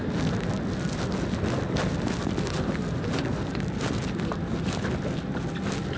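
Steady rushing hum of a parked airliner's cabin air ventilation during boarding, with scattered small clicks and knocks.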